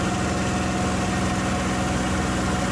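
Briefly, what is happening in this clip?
Packard Merlin V-1650-7 V12 engine of a P-51D Mustang running steadily in flight, heard from inside the cockpit: a loud even drone that holds its pitch, over a steady hiss.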